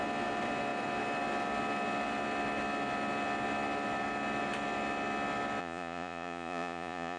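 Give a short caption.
Airbus A320-200 jet engines and airflow heard inside the passenger cabin during the climb after takeoff: a steady rush of noise with several fixed high tones running over it.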